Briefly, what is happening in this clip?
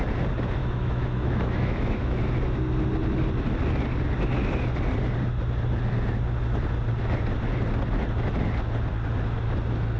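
Steady low engine drone with wind noise on the microphone.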